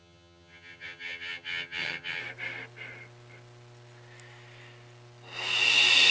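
Didgeridoo playing softly: a steady low drone with quick rhythmic overtone pulses about a second in, then a louder, shrill high overtone from about five and a half seconds in.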